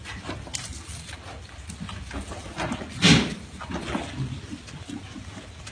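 African pygmy goats shifting about in a pen of wood shavings, with faint rustling and small knocks. About halfway through comes one short, louder sound from a goat.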